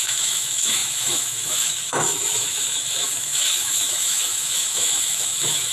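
Shredded chicken and onion masala sizzling in oil in an aluminium wok as a spatula stirs and scrapes through it, with a sharp knock of the spatula against the pan about two seconds in and another near the end.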